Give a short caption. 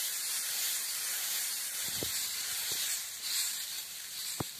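Adai batter sizzling on a hot iron griddle while a metal ladle spreads it, with scattered scrapes and light taps of the ladle on the pan.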